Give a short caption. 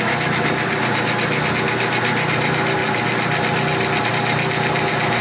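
Metal lathe running steadily while a turning tool faces a steel blank held in a four-jaw chuck, the cutting sound over the constant hum of the motor and gears.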